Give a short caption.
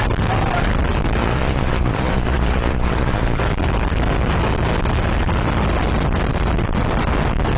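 Loud, steady rush of wind buffeting the microphone over the drone of a motorboat running at speed, with its churning wake underneath.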